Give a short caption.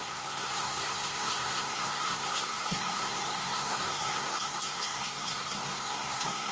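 Steady hiss of flow and flame at a Rolls-Royce burner on a combustion test rig, with the spark igniter snapping in quick irregular runs of sharp clicks during ignition.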